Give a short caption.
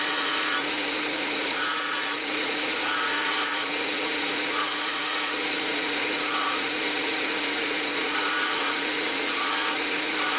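Benchtop disc sander running with a steady motor hum, as a small cross-pein hammer head is pressed against the sanding disc in short, repeated passes, each adding a rasping grind.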